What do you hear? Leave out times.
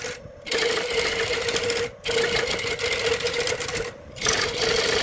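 Wood lathe spinning a large wooden blank while a turning gouge cuts into it: a steady hum with a scraping, shaving noise over it.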